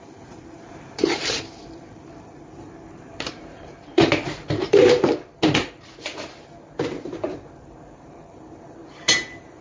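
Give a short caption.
Spoon knocking and tapping against a stainless steel soup pot as seasoning is spooned in: a scattered series of sharp clicks and knocks.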